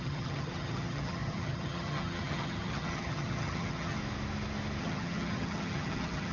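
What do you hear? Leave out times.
Steady engine and road noise heard from inside a moving vehicle's cabin.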